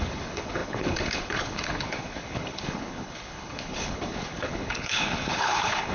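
Handling noise: scattered light clicks and knocks, with a short rustle about four and a half seconds in and another just after.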